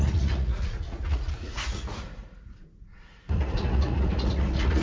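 Steady low rumble of a moving vehicle with road noise, heard from inside. It fades away about two and a half seconds in, then cuts back in suddenly at full loudness a second later.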